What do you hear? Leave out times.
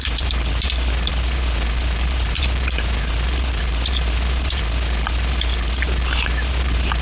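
Computer keyboard being typed on: short, irregular runs of key clicks, some in quick clusters, over a faint steady low hum.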